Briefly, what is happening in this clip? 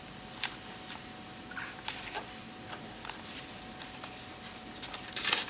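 Fingers handling the paper pages of a photo book: small clicks and scratches on the paper.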